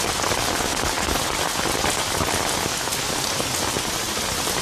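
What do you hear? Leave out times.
Steady rain falling, quiet, with many small drop ticks over an even hiss.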